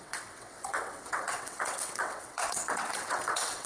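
Table tennis rally: the ball's sharp clicks off the bats and its bounces on the table, in a quick, irregular run of several hits a second.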